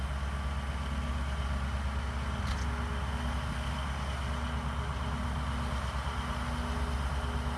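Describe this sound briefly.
Diesel locomotive engine revving up.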